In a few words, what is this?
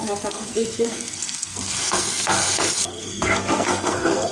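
stirring pan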